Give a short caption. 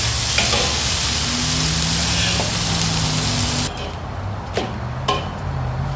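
Sliced onions and jalapeños sizzling in a skillet on a charcoal kettle grill, with the clicks of metal tongs against the pan as they are stirred.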